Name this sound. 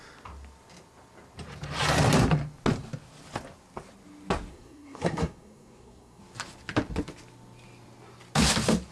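door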